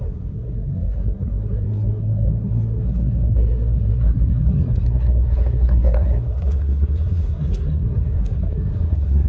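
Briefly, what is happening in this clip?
Peugeot 406 being driven, heard from inside the cabin.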